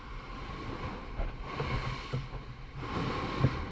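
Rough sea around a small boat: waves surging and splashing twice, over a steady rumble of wind on the microphone, with a few low thumps.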